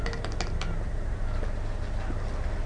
Old Iron Railings, Hart Street, Edinburgh, Edinburgh, UK - Playing on the railings with a stick
I wanted to find a way of sounding the architecture of Hart Street, and so I played the old iron railings with a stick. I like when the seagulls join in.